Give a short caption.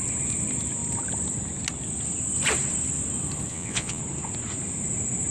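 Steady high-pitched insect drone over a low rumble of wind and handling noise.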